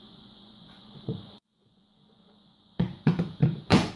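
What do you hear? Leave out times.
A few plastic knocks as the lid and motor unit are fitted onto a hand blender's mini chopper bowl.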